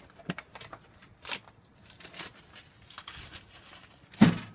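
Rustling and scattered light clicks of things being handled, with two louder knocks about half a second apart near the end.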